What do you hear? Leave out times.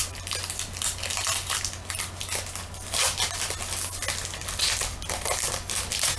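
Wrapper of a Panini NFL trading-card pack crinkling and tearing in the hands as the pack is opened: an irregular run of sharp crackles.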